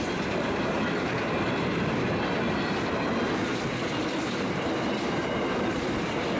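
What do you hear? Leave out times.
Long freight train of empty steel-carrying flat wagons running steadily past close by: steel wheels clicking over the rails, with a faint high wheel squeal.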